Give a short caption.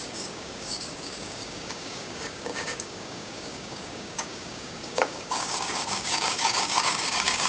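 Polishing charcoal rubbed with water over a cured coat of urushi lacquer on a wooden scabbard.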